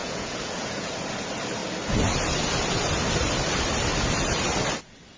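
Rushing river water pouring over boulders in a small cascade: a steady whitewater hiss. It steps up louder a little before halfway and drops off suddenly near the end.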